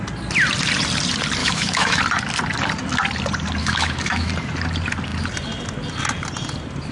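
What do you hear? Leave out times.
Water pouring and splashing into a steel bowl as hands rinse and rub pieces of raw duck meat.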